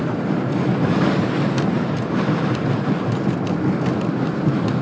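Wind buffeting the microphone: a steady, low rushing noise that rises and falls a little, with no pitch to it.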